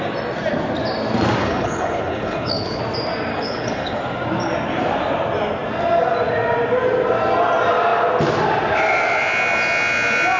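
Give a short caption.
Players shouting and calling across an echoing gym, with dodgeballs bouncing and smacking on the hardwood floor now and then.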